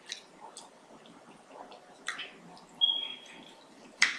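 Knife and fork cutting steak on a plate: scattered faint clicks and scrapes, a short high squeak about three seconds in, and a louder click near the end.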